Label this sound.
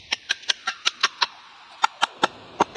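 woodworking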